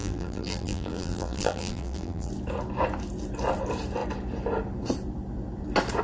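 Yellow mustard squirted from a plastic squeeze bottle onto a slab of pork ribs and smeared over the meat by hand: scattered soft, wet squelches and sputters.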